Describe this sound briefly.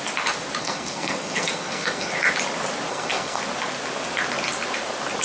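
A cat chewing and licking raw beef.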